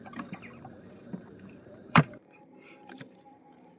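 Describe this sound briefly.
Fine nylon gill net being handled as fish are picked out of it: faint rustling and small ticks.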